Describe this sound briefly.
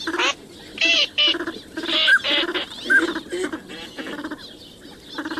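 Recorded calls of teal and other wild ducks, played as a hunting lure.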